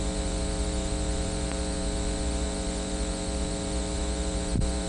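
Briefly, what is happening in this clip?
Steady mains hum with many evenly spaced overtones on the soundtrack of a blank stretch of videotape.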